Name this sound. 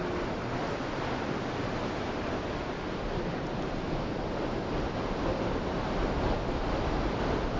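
ocean waves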